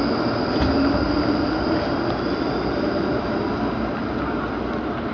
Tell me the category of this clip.
Soundscapes > Urban